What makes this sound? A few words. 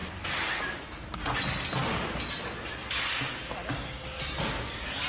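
cattle crush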